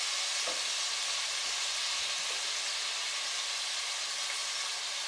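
Marinated chicken pieces frying in a pan of hot groundnut oil: a steady, even sizzle.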